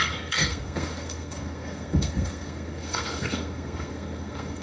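Eating sounds: two sharp clicks just after the start, a soft thump about two seconds in, then a short crunchy bite into a piece of boiled sweet corn on the cob about three seconds in.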